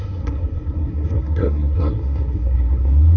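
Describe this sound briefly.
Supercharged Chevy C10 pickup's engine heard from inside the cab while driving.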